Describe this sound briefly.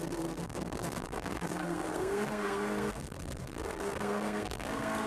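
Peugeot 205 kit car's engine heard from inside the cabin at speed, its revs climbing and dropping as it changes gear.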